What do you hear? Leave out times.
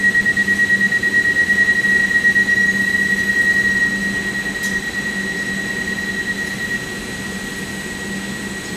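Stadler Flirt electric multiple unit at the platform, its equipment giving a steady low hum.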